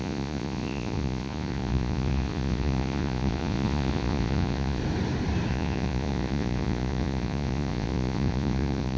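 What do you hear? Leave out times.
Heavy surf: large waves breaking and foaming over shore rocks, a continuous, even rush of water.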